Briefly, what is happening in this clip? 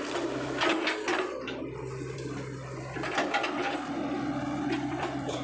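Small crawler excavator's diesel engine running steadily, with repeated crackling and rustling as its bucket and blade push through piles of palm fronds and brush in shallow floodwater.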